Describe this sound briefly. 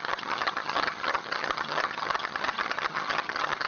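Audience applauding steadily: many hands clapping at once in a dense, unbroken stream.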